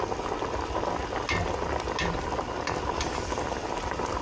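Caramelized sauce sizzling and bubbling in a stainless steel pot of fish steaks and tomatoes while a wooden spatula stirs. The spatula knocks sharply against the pot three times in the middle.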